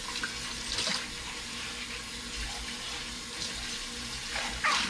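Kitchen faucet running steadily into a sink as dishes are washed by hand, with two brief clatters of dishware: one about a second in and a louder one near the end.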